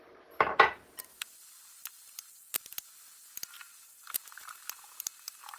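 Hands squeezing and pressing crumbly pastry dough together in a glass bowl: a loud short squish about half a second in, then scattered small clicks and soft squishing as the dough is gathered into a ball.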